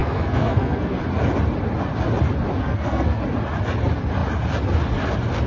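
Multiple-barrel rocket launcher salvo: a continuous rumbling roar with crackle, slowly fading.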